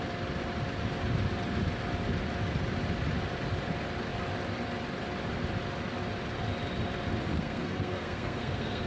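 Type 923 Doctor Yellow shinkansen trainset rolling slowly through a level crossing: a steady low rumble with a few held tones over it and a faint high tone joining about six and a half seconds in.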